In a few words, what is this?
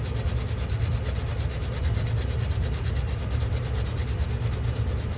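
grater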